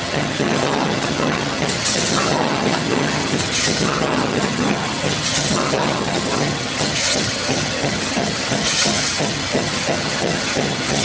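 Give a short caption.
Steady machine hum.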